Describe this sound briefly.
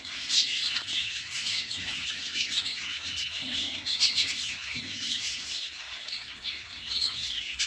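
A flock of budgerigars chattering and warbling, a dense run of fast, high chirps.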